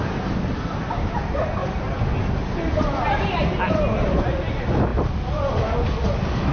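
Steady low rumble of wind on the microphone and inline skate wheels rolling on pavement while skating, with voices of people talking faintly in the middle.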